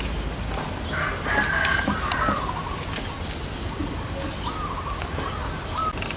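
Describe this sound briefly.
Birds calling: many short chirps and whistles throughout.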